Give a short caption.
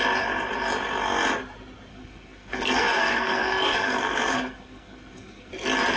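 Common rail injector valve lapping machine.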